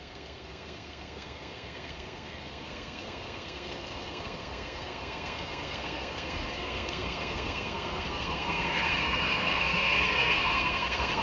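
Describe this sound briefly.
O gauge model train running past with its digitally controlled onboard sound.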